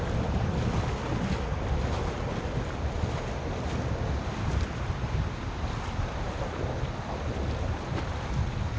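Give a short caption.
Rough surf washing and breaking around a kayak in the shallows, with wind buffeting the microphone as a steady low rumble.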